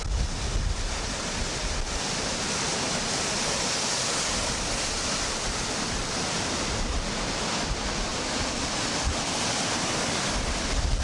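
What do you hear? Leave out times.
Rough Baltic Sea surf breaking and washing up a sandy beach after a storm, a continuous rushing wash of waves. Wind buffets the microphone in uneven gusts, adding a low rumble.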